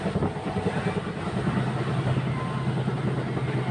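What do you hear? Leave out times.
Moving passenger train heard from an open coach door as an oncoming Chennai Egmore Express passes close alongside on the next track: loud rushing and rattling of wheels and coaches.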